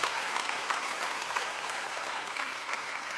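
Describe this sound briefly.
Large audience applauding.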